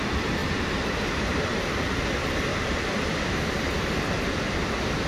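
Horseshoe Falls, water pouring over the brink close by: a constant rushing noise with a deep rumble underneath.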